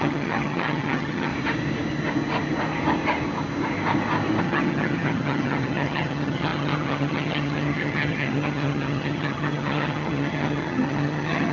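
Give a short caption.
Diesel shunter's engine running low and steady as the locomotive creeps over the points, with irregular sharp metallic clicks and clanks of the wheels on the rails.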